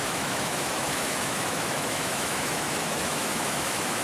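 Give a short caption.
A fast mountain stream rushing over rocks, fed by a waterfall cascading down the slope: a loud, steady rush of water.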